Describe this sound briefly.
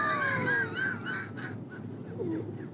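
Light clicking and rustling.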